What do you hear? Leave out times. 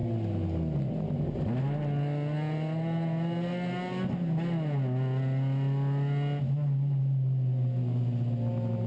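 Chevrolet Chevy race car's four-cylinder engine heard from inside the cabin, running hard at racing revs. The pitch climbs and holds on the straights and dips at gear changes and braking.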